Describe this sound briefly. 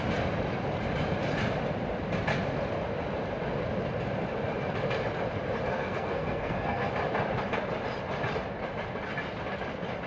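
A freight train of empty wagons rolls past, its wheels clattering over the rail joints.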